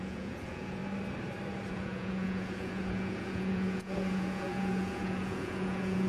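Steady whirring hum of cooling and ventilation fans running in a parked airliner cabin on ground power, with a steady low tone that slides down in pitch near the end. A single short knock about four seconds in.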